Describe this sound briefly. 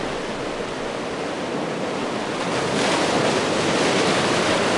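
Small sea waves washing in on a stony beach.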